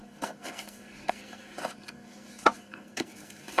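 A small metal tin being handled and its lid opened: a few light metallic clicks and scrapes over soft rustling, the sharpest click about two-thirds of the way through.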